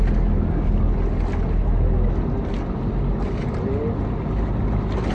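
Outrigger bangka under way at sea: its engine drones steadily, with wind and rushing water over it.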